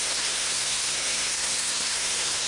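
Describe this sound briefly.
Shrimp, carrots and green peas frying in hot ginger-infused oil in an electric wok.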